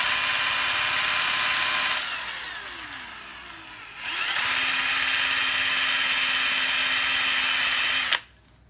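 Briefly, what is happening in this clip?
Electric power drill running in two spells.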